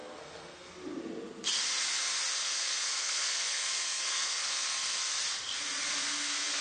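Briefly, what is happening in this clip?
Makita DDF484 18 V brushless cordless drill-driver drilling into a steel square tube.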